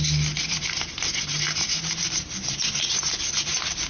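Toothbrush scrubbing coffee-ground residue off a plastic and metal coffee-grinder part, in many quick, irregular strokes.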